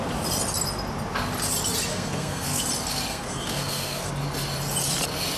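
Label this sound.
broken glass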